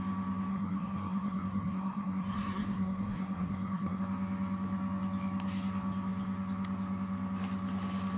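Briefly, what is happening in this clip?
A steady low electrical-sounding hum with a faint high whine running through it, and a few light knocks and scuffs from kittens playing on a hard floor.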